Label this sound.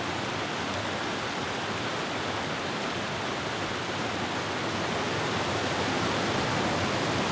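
waterfall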